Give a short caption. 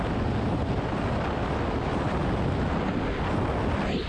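Loud, steady wind rush on the camera microphone of a motorcycle riding at road speed, with the bike's running and road noise mixed in beneath; the level swells and dips a little now and then.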